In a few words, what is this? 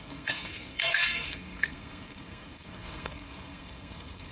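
camping cookware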